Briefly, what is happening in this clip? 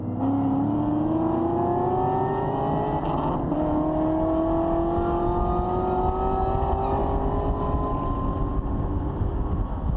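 Holden VF SV6 ute's 3.6-litre V6 under hard acceleration, its pitch climbing through each gear and dropping back at the upshifts.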